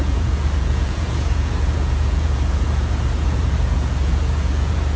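Steady low hum with an even hiss over it: the background noise of a lecture hall, unchanging throughout.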